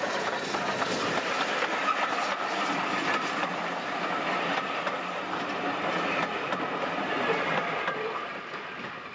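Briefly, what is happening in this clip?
Steam train drawing near and running past, its wheels clicking over the rail joints under a steady high ringing.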